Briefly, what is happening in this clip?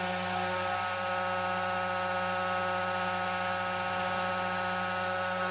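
Tractor-driven water pump running under load, making a steady high whine over the tractor engine's low drone.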